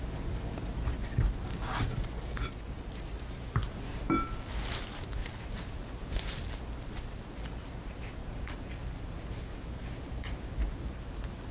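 Hands picking over fresh mugwort: soft rustling of leaves and stems with scattered sharp clicks and snaps, and a short ringing ping about four seconds in.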